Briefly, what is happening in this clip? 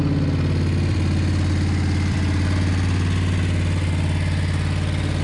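Fully built Briggs & Stratton Vanguard V-twin (cam, pistons, roller rockers, headwork) on race fuel, running just after a cold start.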